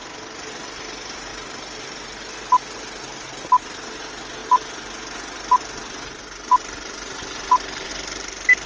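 Film countdown leader: short beeps once a second, six at the same pitch, then a single higher beep about eight and a half seconds in, over a steady mechanical rattle and hiss.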